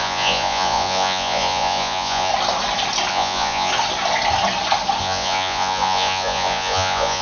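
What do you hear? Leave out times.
Water fountain built from old plumbing fixtures, running: a steady stream of water pouring from a faucet spout and splashing into metal funnels and cups.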